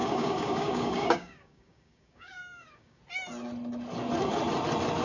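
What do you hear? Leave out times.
Coverstitch machine, freshly rethreaded from scratch, running in two bursts of stitching.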